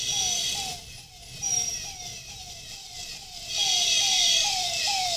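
Ambulance siren sounding in quick repeated falling sweeps, about two a second, growing louder from about three and a half seconds in as it draws closer, over low road and wind noise from the moving motorcycle.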